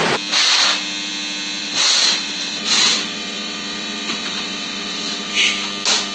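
Three short scraping rustles as the plastic side panel of an Xbox 360 console is handled, over a steady electrical mains hum, with a couple of light clicks near the end.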